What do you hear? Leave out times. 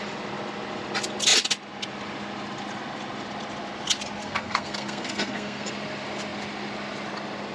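Scattered clicks and clatters of hand tools and plastic door-trim parts being handled.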